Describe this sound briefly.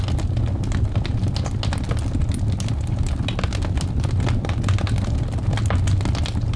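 Crackling fireplace ambience: quiet, irregular pops and crackles over a low, steady rumble.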